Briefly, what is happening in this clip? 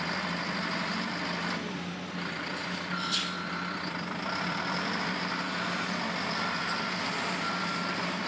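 Diesel engines of heavy military earthmoving machines, a backhoe loader and a road grader, running steadily.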